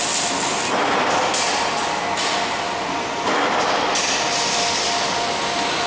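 Robotic welding cell at work: three sudden clacks, each followed by a hiss that fades away, about two and a half seconds apart, over a faint steady machine tone.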